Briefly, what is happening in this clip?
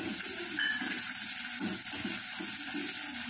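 Gram flour (besan) frying in oil in a steel kadhai: a steady sizzle, with a spatula scraping and stirring.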